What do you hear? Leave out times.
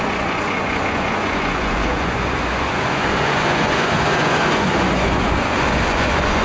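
City street traffic: a steady wash of passing cars and buses.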